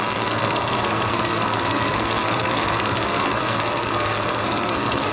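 Steady mechanical whirr of a running Super-8 film projector, even and unchanging, with a faint steady hum.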